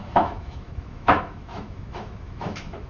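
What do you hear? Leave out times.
A series of sharp knocks and clacks at irregular intervals.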